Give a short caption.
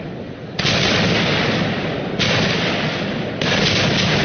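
Fireworks display: aerial shells and crackers going off in a dense, continuous barrage of rapid bangs.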